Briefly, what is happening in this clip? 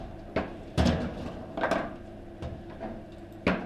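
Table football in play: sharp, irregular clacks and thuds of the hard ball struck by the rod figures and of the rods knocking against the table.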